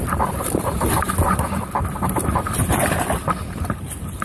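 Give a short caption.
A person breathing hard while dragging a large alligator gar by a strap over dry leaf litter and twigs, with crunching and scraping.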